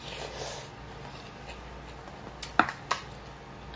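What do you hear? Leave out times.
Close-up mouth sounds of chewing a mouthful of noodles, rice and kimchi.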